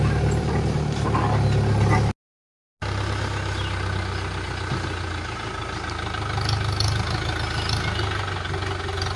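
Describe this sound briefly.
Mahindra Yuvo tractor's diesel engine running steadily as it pulls a loaded trailer of soil.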